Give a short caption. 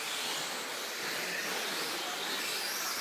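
Steady din of 1/10-scale electric 4WD short-course RC trucks running on an indoor dirt track, with people talking in the background.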